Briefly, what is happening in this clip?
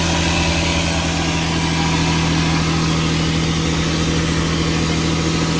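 Fishing boat's engine running steadily at an even pitch: a loud, low, unchanging hum close by.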